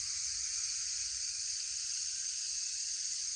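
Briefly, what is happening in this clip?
Crickets and other night insects singing in a steady, high-pitched chorus, with fainter calls wavering beneath it.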